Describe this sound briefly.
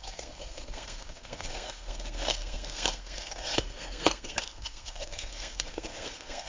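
Shaved ice being bitten and chewed, a continuous close-up crunching, mixed with a metal spoon scraping and scooping through shaved ice in a plastic bowl.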